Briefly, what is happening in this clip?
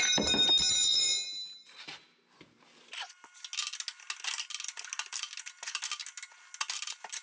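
Metal tools on the Ford 3000 tractor's hydraulic pressure line fitting.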